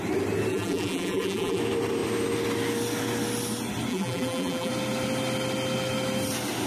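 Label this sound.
vacuum cleaner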